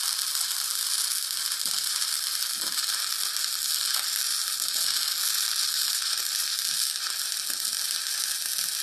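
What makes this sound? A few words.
welding arc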